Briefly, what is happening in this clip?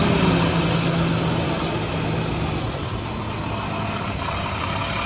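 School bus engines running as the buses drive past.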